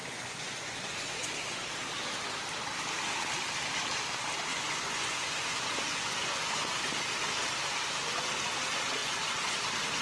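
Floodwater rushing along a street in a steady stream, growing a little louder about two and a half seconds in, with a few small knocks.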